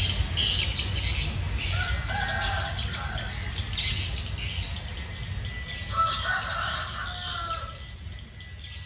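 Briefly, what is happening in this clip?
Small birds chirping rapidly and continuously.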